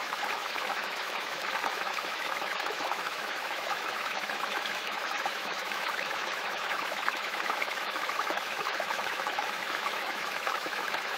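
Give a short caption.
Small spring creek trickling and splashing over rocks in a shallow cascade, a steady babble with little flickers of droplets.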